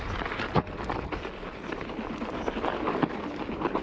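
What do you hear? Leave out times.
Onewheel board's tyre rolling over a desert gravel trail, a steady crunching hiss, with wind buffeting the microphone.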